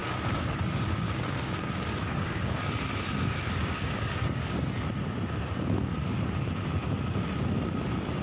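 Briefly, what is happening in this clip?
Steady road and engine noise from a moving vehicle, mixed with wind.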